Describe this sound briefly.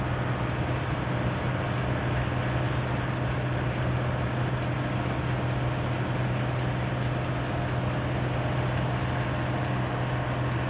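Deutz-Fahr TopLiner combine harvester running steadily while harvesting oilseed rape: a constant low engine drone with the dense rushing clatter of its cutting and threshing machinery over it.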